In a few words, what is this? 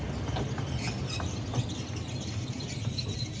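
miniature train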